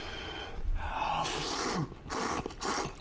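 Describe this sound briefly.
A person eating ramen noodles close to the microphone: wet chewing and lip-smacking clicks throughout, broken by several longer noisy slurps.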